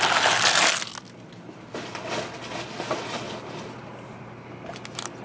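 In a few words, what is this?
foil wrapper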